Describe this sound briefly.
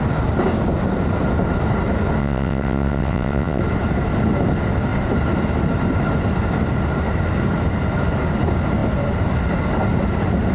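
JR electric train running steadily at speed, heard from inside the front of the lead car: an even rumble of wheels on rail with a thin steady whine above it and a few faint clicks from the track.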